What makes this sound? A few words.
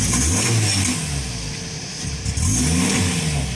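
car engine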